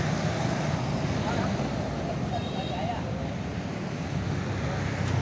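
Diesel engine of a large express coach bus running with a steady low drone as the bus moves off slowly, mixed with street traffic noise.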